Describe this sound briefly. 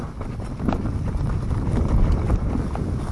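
Mountain bike riding down a leaf-covered dirt trail: a steady rumble of tyres on the ground, with wind on the handlebar camera.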